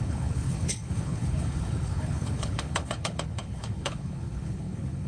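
Metal spatula clicking against a flat steel griddle in a quick run of about ten strokes as it chops down between long bread rolls, with a single click about a second earlier. Under it a steady low mechanical rumble.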